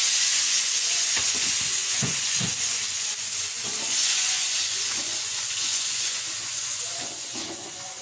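Sponge gourd, tomato and chili sizzling in a hot wok with a little water just added, stirred and scraped with a slotted spatula. The spatula knocks on the wok twice about two seconds in, and the sizzle fades slowly toward the end.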